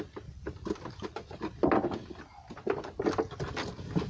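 Irregular light knocks and taps, with one louder thump about two seconds in.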